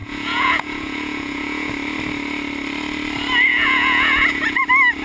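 Suzuki dirt bike's single-cylinder engine running at a steady pitch, with two sharp knocks in the first second. Over the last two seconds a higher, wavering sound joins it.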